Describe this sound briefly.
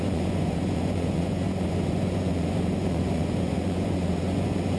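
Light single-engine propeller airplane in cruise, its piston engine and propeller droning at a steady, unchanging pitch as heard inside the cockpit.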